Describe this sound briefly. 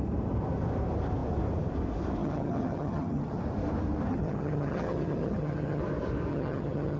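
Jet engines of a departing Boeing 737-8 MAX (CFM LEAP-1B turbofans) as it climbs out: a loud, steady low rumble with a faint tone slowly falling in pitch.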